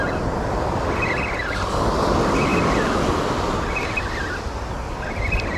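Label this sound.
ocean surf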